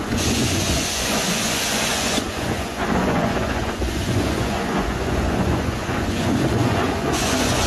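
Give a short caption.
Carpet extraction wand working across carpet: a steady rush of vacuum suction.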